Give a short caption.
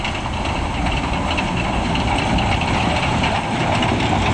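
Steam-hauled train rolling along the track, a steady rumble of wheels and carriages.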